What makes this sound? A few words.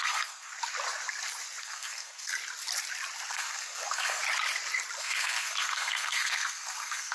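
lapping water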